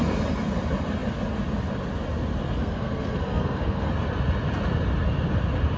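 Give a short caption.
Freight cars of a passing Norfolk Southern mixed freight train rolling by: a steady rumble with the clickety-clack of wheels over rail joints, swelling and easing several times.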